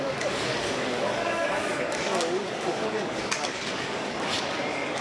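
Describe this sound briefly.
Inline hockey arena during play: a steady hubbub of crowd and player voices with calls and shouts, broken by sharp clacks of sticks striking the puck.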